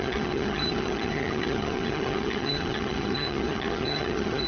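Short high key-press beeps from a photocopier's touchscreen control panel as number keys are tapped, about half a dozen at irregular intervals, over a steady low hum.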